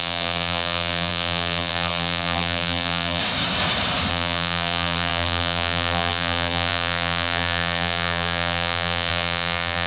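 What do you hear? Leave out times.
Steam-hauled vintage train running, a steady rumble and hiss of wheels on rail.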